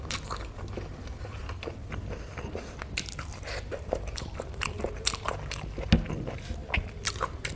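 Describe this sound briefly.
Close-miked chewing of soft boiled pumpkin, with many sharp wet mouth clicks and smacks over a low steady hum.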